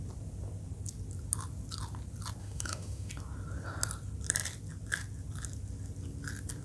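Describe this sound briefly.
Close-up mouth sounds of fried eel in chili sauce being bitten and chewed.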